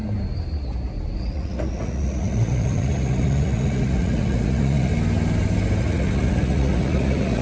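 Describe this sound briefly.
Truck engine running under way on the road over steady road rumble, its pitch climbing and falling back several times.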